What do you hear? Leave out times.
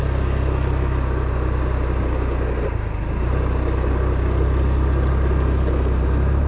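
Small motor scooter engine running as it pulls away and rides along.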